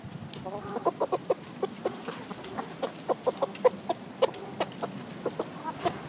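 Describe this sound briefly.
Chickens clucking close by.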